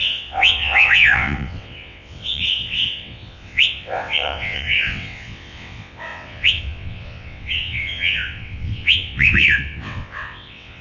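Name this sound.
bulbul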